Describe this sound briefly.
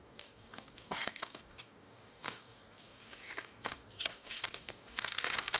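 Trading cards and their foil pack wrappers being handled.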